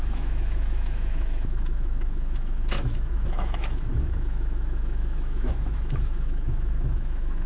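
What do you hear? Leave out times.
A car driving down a wet, slippery dirt slope: a steady low rumble of engine and tyres, with a few sharp knocks scattered through it.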